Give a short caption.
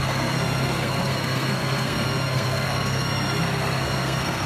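Torqeedo 1003S electric outboard running steadily under way: a constant low hum with a thin, steady high whine over it. Water hisses along the inflatable boat's hull.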